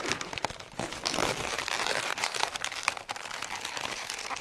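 Latex twisting balloons rubbing and squeaking against each other as they are twisted and wrapped by hand, in many short, uneven squeaks and rubs.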